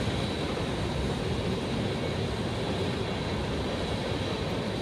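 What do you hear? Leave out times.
Freight train of loaded tank cars rolling past close by, a steady, unbroken noise of steel wheels running on the rails.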